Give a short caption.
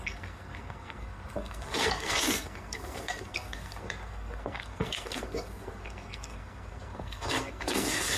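Close-up eating sounds of saucy instant noodles: repeated slurping, wet chewing and mouth noises, with chopsticks clicking against the plate.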